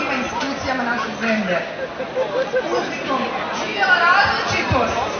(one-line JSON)
{"title": "Zagreb Pride 2011. 4 - Recapitulation of the first 10 years", "date": "2011-06-18 16:15:00", "description": "recapitulation of the first 10 years", "latitude": "45.81", "longitude": "15.98", "timezone": "Europe/Zagreb"}